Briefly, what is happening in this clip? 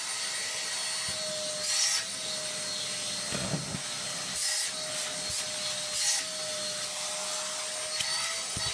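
Cheap ash vacuum cleaner running with a steady high whine while picking up rubbish off the carpet through a long pipe and crevice tool, with scattered sharp clicks.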